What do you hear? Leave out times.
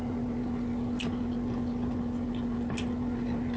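Close-miked chewing and mouth sounds of a person eating.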